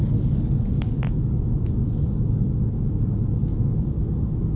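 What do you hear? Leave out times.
Steady low rumble of a car's engine and tyres on the road, heard from inside the cabin while driving, with a few faint clicks.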